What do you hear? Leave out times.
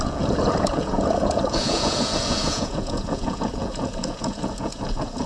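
Scuba regulator breathing heard underwater.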